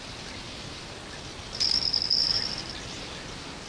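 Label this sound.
outdoor ambience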